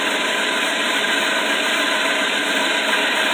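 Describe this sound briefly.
Large old wood lathe running with its heavy spindle spinning.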